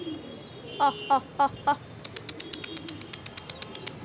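Domestic pigeons cooing softly. About a second in come four loud short calls, then a rapid run of about fifteen high chirps, around eight a second.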